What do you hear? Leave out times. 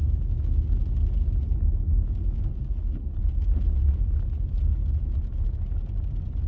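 Road noise from a vehicle driving in the rain.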